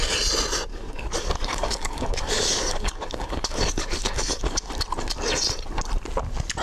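Close-miked eating: wet chewing of a mouthful of rice, with a metal spoon scraping and scooping rice in the plastic tray of a self-heating hotpot.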